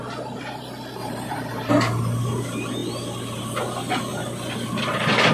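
JCB 3DX backhoe loader's diesel engine running steadily under hydraulic load. About two seconds in it abruptly becomes louder, with knocks and rattles. Near the end soil pours from the bucket into a tractor trolley.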